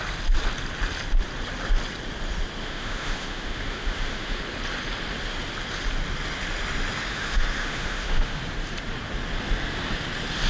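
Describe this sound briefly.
Ocean surf and water washing around rocks.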